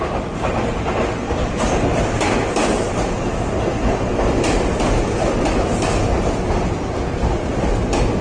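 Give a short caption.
Chichibu Railway 7500 series (ex-Tokyu) three-car electric train rolling slowly into the platform. Its wheels give a rumble and irregular clacks over the rail joints.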